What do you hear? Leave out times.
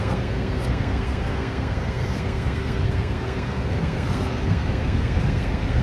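Outdoor background noise.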